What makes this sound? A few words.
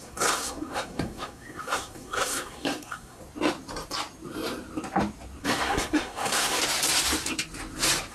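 chewing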